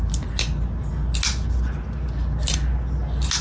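Hogue Ritter RSK MK1-G2 folding knife being swung open and dropped shut by working its crossbar lock: four sharp metallic clicks about a second apart as the blade locks and snaps closed. The freshly adjusted pivot lets the blade fall shut freely with no blade play.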